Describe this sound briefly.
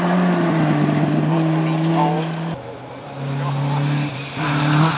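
A rally car's engine revving hard as the car comes up the stage.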